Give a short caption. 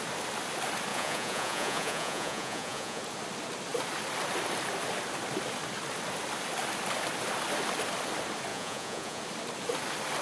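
Waves lapping.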